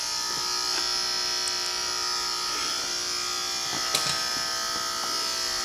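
Small electric aquarium air pump buzzing steadily, feeding air to a homemade smoke machine, with a few faint clicks about four seconds in.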